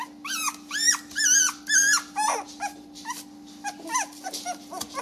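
A young puppy squealing and whining: four loud, high squeals, each rising then falling, in the first two seconds or so, then a lower falling whine and a string of shorter, softer squeaks. A steady low hum runs underneath.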